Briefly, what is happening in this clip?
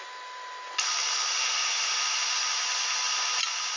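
Milling machine spindle running with a steady hum.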